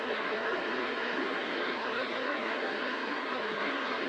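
Rally car cabin at speed on a straight: a steady engine drone at constant revs mixed with loud wind and tyre noise, with no gear changes or lifts.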